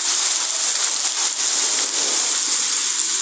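Heavy hail and rain pouring down onto the street and pavement, a loud, steady hiss.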